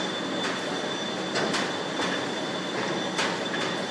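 Steady hum of factory machinery with a thin, constant high whine. Several short scuffs are heard over it, some close together, consistent with candy ropes being handled on the work table.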